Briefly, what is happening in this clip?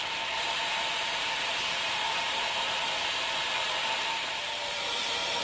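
Angle grinder with a thin cut-off disc cutting through steel plate.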